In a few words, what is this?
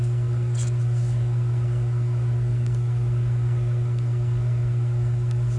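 hum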